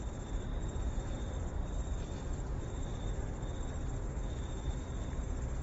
and night creature sounding dry leaves behind walnut tree
Maribor, Slovenia, 8 August 2013